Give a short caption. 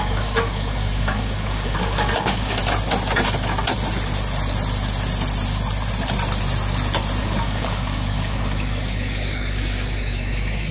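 Water rushing and splashing through the breach in a beaver dam, with the diesel engine of a New Holland Kobelco E50.2C mini excavator running steadily underneath as a low hum.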